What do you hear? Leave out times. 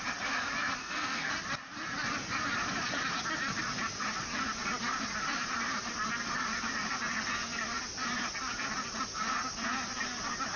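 A large flock of aigamo ducks quacking continuously, many short calls overlapping into a steady chatter.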